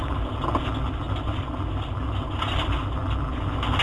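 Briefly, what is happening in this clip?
Opel Astra GSi rally car at speed on a stage, heard from inside the cabin: engine and road noise with scattered knocks.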